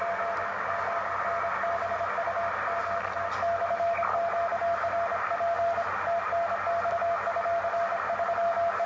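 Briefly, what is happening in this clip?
A Morse code (CW) signal on the 10-metre (28 MHz) amateur band, coming from a shortwave transceiver's speaker. A single steady tone is keyed on and off in dots and dashes over a constant bed of band hiss.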